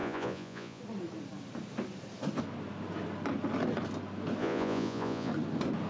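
Stainless-steel trays clinking and scraping against one another as they are lifted and stacked, with scattered sharp metal knocks.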